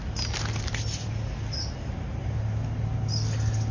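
Short high chirps from a small bird, repeating about every second and a half, over crackling and rustling from handling a pigeon carcass while it is being dressed.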